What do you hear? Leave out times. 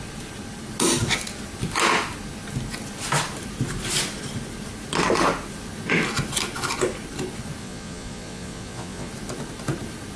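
Metal-tipped hand tool and soldering iron clicking, tapping and scraping against a circuit board and its component leads while through-hole diodes are desoldered and pried loose.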